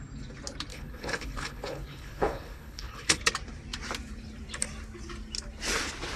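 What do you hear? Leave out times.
Scattered sharp clicks and knocks over a low steady hum.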